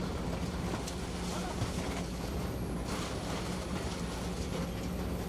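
Hydraulic excavator's diesel engine running steadily under load as its bucket pushes down a brick wall, with a few short bursts of falling brick and debris.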